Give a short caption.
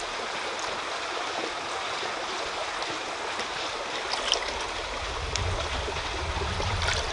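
Stream water running steadily over rocks.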